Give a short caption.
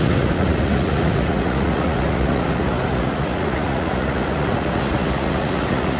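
Ocean surf breaking and washing up a sandy shore, a continuous rushing.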